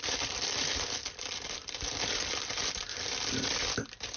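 Crinkling and rustling of the plastic bag wrapping a model kit's sprues as they are handled, in uneven loud scrunches.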